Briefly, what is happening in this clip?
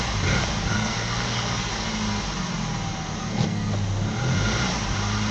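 A 2013 Nissan X-Trail's 2.0-litre four-cylinder petrol engine running, heard from inside the cabin, its revs settling from about 1,800 to about 1,000 rpm.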